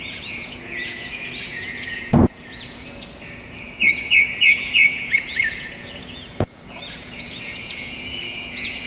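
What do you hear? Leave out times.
Small birds chirping in quick repeated phrases.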